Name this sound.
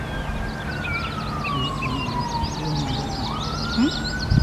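siren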